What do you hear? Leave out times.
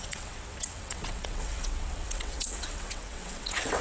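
Plastic snack wrapper crinkling and rustling in the hands.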